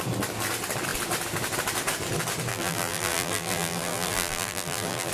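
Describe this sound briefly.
A long string of firecrackers going off in the street: a rapid, dense crackle of many small bangs, with no break.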